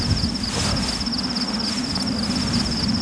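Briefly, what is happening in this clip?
Insects chirring in a steady, fast-pulsed high trill.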